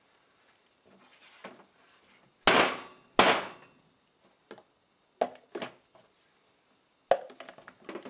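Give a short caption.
Clatter of plastic pitchers and utensils knocked and set down on a stainless steel worktop.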